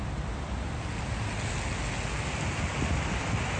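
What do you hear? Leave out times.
Steady low rumble of slow highway traffic on a rain-soaked road, heard through a car window, under an even hiss of rain and water.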